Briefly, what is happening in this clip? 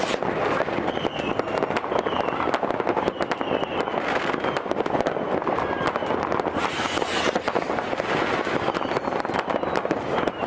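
New Year's Eve fireworks and firecrackers going off all around in an unbroken din, many bangs near and far overlapping with no pause.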